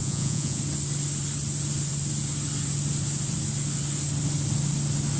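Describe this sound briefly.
Automatic five-axis spray painting machine and its spray booth running: a steady low hum with a constant high hiss.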